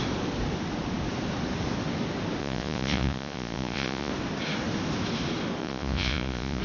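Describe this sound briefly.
Whitewater rapids rushing steadily around a loaded river sweep boat, with short splashes now and then and wind buffeting the microphone.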